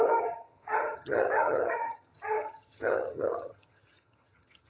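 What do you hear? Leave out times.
Dog barking in repeated runs of barks.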